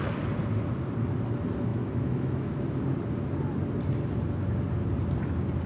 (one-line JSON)
{"title": "Northwest Washington, Washington, DC, USA - Weekend skateboarding at the Freedom Plaza", "date": "2016-10-18 10:00:00", "description": "Recording at Freedom Plaza, Washington, District of Columbia on a Sunday afternoon. There were about 20-30 skateboarders at this time and there is some light automobile traffic featured on this recording.", "latitude": "38.90", "longitude": "-77.03", "altitude": "21", "timezone": "America/New_York"}